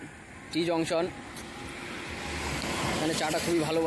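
A road vehicle passing close by, its noise swelling up in the middle and easing off, under a man's speech.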